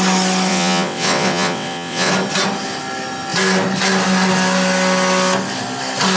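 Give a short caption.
Pressure washer spraying a car in repeated bursts, its pump motor humming with each burst.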